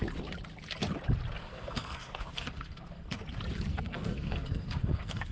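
Wind rumbling on the microphone aboard a small outrigger fishing boat at sea, with a few sharp knocks and clicks as the longline and hook are handled over the hull.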